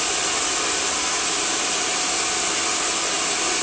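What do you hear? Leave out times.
Handheld hair dryer running steadily as it blow-dries long wet hair: an even hiss of blown air that doesn't let up.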